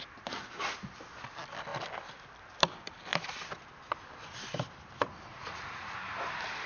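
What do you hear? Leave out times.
Plastic top cover of the cabin air filter housing being worked into place: scraping and rubbing against the weather stripping, with several sharp clicks as it snaps into its retaining clips.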